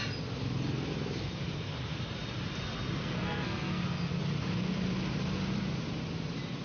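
Industrial mattress-edge sewing machine running with a steady low hum, swelling slightly midway, with a sharp click just after the start.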